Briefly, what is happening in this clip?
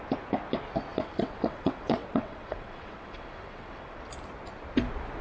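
Wooden baton striking wood.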